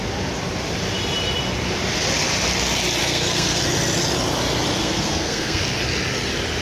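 Motor scooter passing close by on a wet street: its small engine and tyre hiss swell to a peak about three seconds in, then fade, over steady street noise.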